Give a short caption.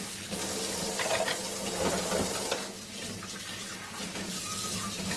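Kitchen tap running steadily into a stainless-steel sink while dishes are washed by hand, with several clinks and knocks of glasses and dishware.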